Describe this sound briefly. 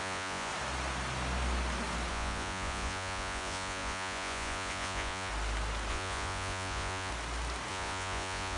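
Heavy rain pouring steadily onto the ground and foliage.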